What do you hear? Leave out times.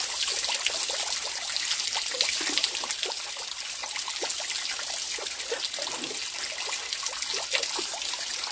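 Water running from a bamboo spout into a wooden tub and trickling over onto the ground, with small splashes as leafy greens are washed in the tub.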